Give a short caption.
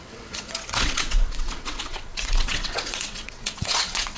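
Foil trading-card pack wrappers crinkling and being torn open.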